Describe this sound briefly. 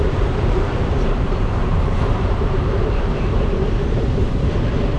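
Steady wind rumble on the action camera's microphone and road noise from a bicycle rolling along a paved bike lane, with a steady hum and scattered small clicks and rattles.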